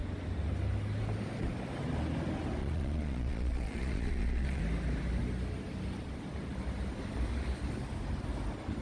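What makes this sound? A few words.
traffic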